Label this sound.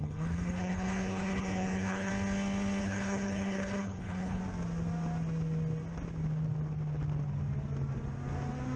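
race car engine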